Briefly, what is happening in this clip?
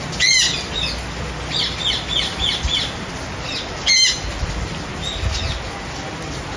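Indian ringneck parakeets calling.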